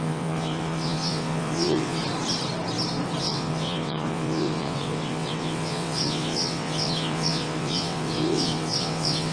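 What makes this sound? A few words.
pigeon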